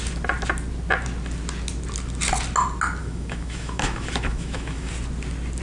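Metal fork scraping and tapping as chicken salad is scooped and spread onto a croissant half in a plastic clamshell container, with scattered clicks and plastic crinkles. A steady low hum from a room air conditioner runs underneath.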